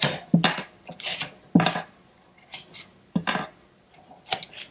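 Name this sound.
loaf pan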